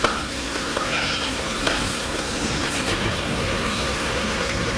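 Green beans sizzling steadily in butter and olive oil in a pan on low heat, with a couple of light clicks from a utensil against the pan.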